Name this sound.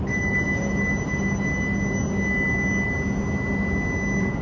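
door buzzer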